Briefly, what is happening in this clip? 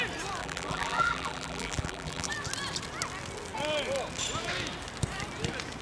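Children's voices shouting and calling across a football pitch in short scattered cries, with a few sharp thuds of the ball being kicked.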